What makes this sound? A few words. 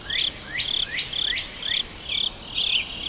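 insect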